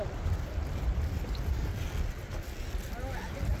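Wind buffeting the microphone: an uneven, gusty low rumble.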